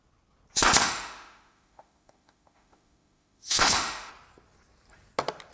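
Nail gun firing brad nails into a wooden moulding strip: two sharp shots about three seconds apart, then two more in quick succession near the end, each with a short fading tail.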